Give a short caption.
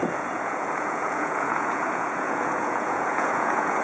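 City road traffic.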